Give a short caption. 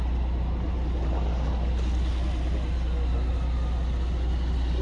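Fishing boat's engine running with a steady low drone, under water and wind noise.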